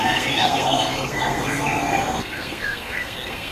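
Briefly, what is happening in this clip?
Several wild birds chirping and singing.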